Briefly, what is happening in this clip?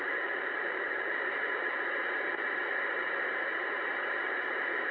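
Uniden Bearcat 980SSB CB radio receiving on AM channel 28 with no one talking, its speaker giving out a steady, even hiss of static (band noise).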